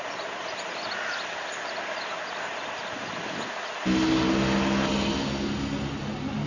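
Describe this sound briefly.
Scania-engined Ikarus E95 coach running.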